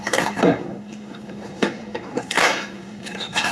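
Small e-cigarette accessories and their packaging being handled: a series of short, irregular clicks and rustles.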